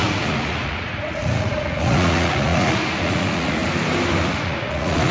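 Monster truck engine revving hard, its pitch surging up and down several times.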